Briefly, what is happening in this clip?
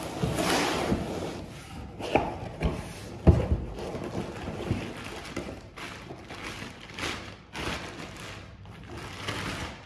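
Packaging being handled: plastic shrink-wrap crinkling and rustling as it is cut and pulled off a long cardboard shotgun box, with cardboard sliding and scraping.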